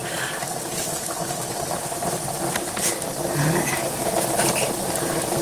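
A metal serving spoon clinking and scraping a few times in a pie dish of chicken pot pie, over a steady mechanical hum from a running kitchen appliance.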